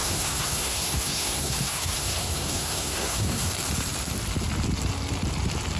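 Food sizzling on a hot iron sizzler plate: a steady hiss.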